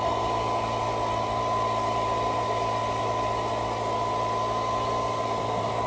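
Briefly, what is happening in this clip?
An electric cart's air blower running steadily as it blows air over tomato flowers to pollinate them: an even rush of air with a constant whine and a low hum under it.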